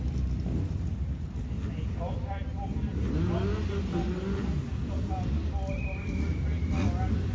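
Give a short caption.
A pack of Brisca F2 stock cars racing, several engines revving up and falling back over and over as they accelerate down the straights and lift for the bends, over a steady low engine drone.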